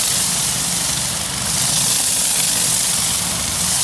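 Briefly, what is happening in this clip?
Titan pressure washer (12 GPM at 1200 PSI) spraying a jet of water against an excavator's steel track.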